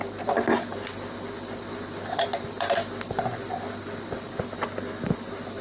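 A few light clicks and taps on metal from hands working the needle and thread at the presser foot of a vintage Frister & Rossmann sewing machine, in a short cluster about half a second in and another around two to two and a half seconds in.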